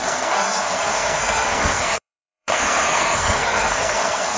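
A model jet engine running with a steady rushing whine and hiss. The sound cuts out completely for about half a second midway, then resumes unchanged.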